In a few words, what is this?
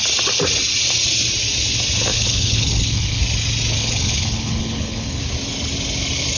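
insects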